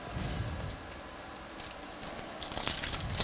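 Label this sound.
card pack wrapper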